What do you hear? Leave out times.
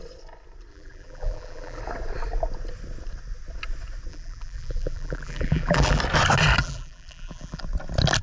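Underwater sound through a diver's camera.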